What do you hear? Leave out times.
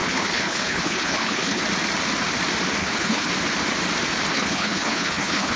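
Small rainforest creek tumbling over a rocky cascade: a steady, even rush of water.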